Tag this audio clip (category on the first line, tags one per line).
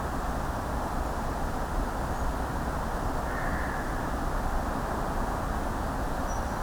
Soundscapes > Nature
modified-soundscape
nature
phenological-recording
sound-installation
weather-data